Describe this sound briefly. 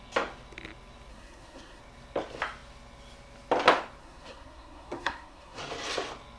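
Wooden spoke pieces of a wood-centered handcar wheel being set down and shifted on a plywood layout board.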